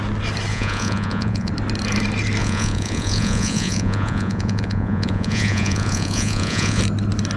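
A steady low hum with a higher overtone that fades in and out, over faint background noise with a few scattered light clicks.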